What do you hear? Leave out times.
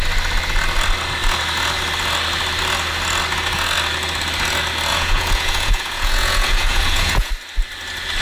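Piaggio Ciao moped's small two-stroke single, fitted with a Polini tuning kit, running under way over rough grass, with frequent sharp knocks and rattles from bumps.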